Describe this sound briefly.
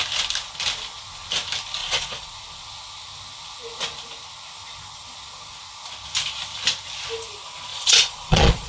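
Sweetcorn being husked by hand: leaves tearing and rustling in a few noisy bursts.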